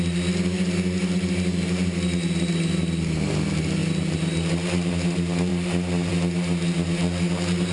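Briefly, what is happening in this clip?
Multirotor drone's electric motors and propellers running in flight: a steady hum whose pitch wavers slightly, heard close up from a camera mounted on the drone's frame.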